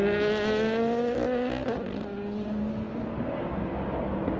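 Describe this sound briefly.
Prototype sports-racing car accelerating past at full throttle: the engine note climbs steadily through a gear.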